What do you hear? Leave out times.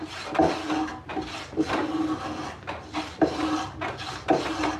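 Hand plane being pushed along the edge of a wooden drawer side, each stroke a rasping swish as it takes a shaving.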